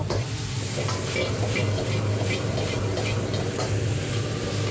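Garlic chives and ginger sizzling in a carbon-steel wok over a high gas flame. A metal ladle scrapes and tosses them in short strokes about every half second, over a steady low hum.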